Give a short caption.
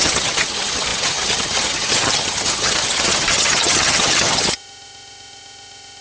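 Plastic carrier bag rustling and crackling against the camera microphone.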